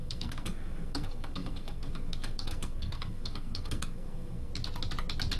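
Typing on a computer keyboard: a run of quick, irregular key clicks with a short lull a little past halfway, over a faint low hum.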